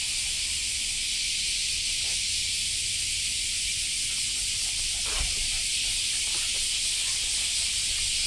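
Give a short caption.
A steady high-pitched hiss.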